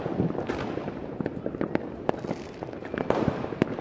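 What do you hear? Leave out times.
Continuous dense crackling.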